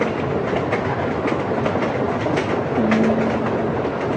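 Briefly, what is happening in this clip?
A vehicle's steady running rumble, with faint scattered clicks and a few short low tones.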